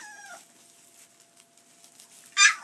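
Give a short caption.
A litter of boxer puppies whimpering, yipping and squeaking in short high cries, with a few sharp louder yelps.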